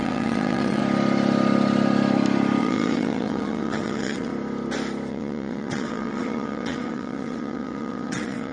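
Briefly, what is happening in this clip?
An engine running at a steady speed with an even drone.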